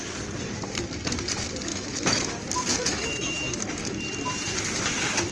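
Boxed hanging mirrors being handled and shifted on a store shelf: scattered clicks and scrapes of the packaging over a steady shop background noise. A faint thin high tone comes and goes in the second half.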